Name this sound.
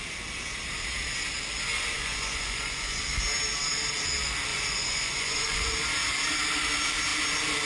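quadcopter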